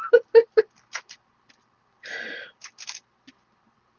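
Broom-bristle brush being flicked and tapped to spatter ink: three sharp clicks in quick succession, the loudest within the first second, then fainter ticks, a short hiss about two seconds in, and a few more clicks near the end.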